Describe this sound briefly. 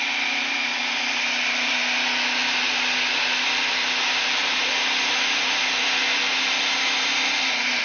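Food processor motor running steadily as its blade purées chopped strawberries.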